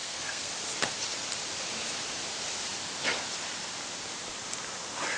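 Steady, even hiss with a few faint clicks, about a second and about three seconds in.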